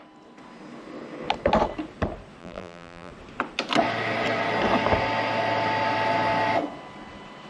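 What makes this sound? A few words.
motorcycle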